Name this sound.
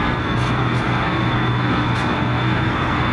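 motor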